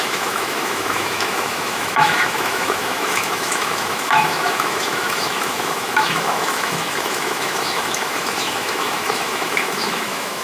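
A metal spoon clinking against an enamel basin and bowl as food is spooned out. There are three short ringing clinks about two seconds apart, the first two loudest, over a faint steady hiss.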